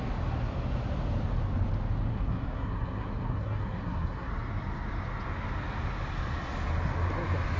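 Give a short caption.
Road traffic on a nearby street: a steady low rumble from passing cars that swells and fades several times.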